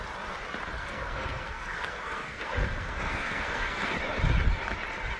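Wind rushing over the camera microphone of a moving mountain bike: a steady hiss with low buffeting gusts about halfway through and twice more near the end.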